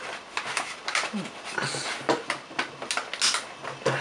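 Scattered light clicks and handling rustles, with one sharper click a little before the end as the room light is switched off.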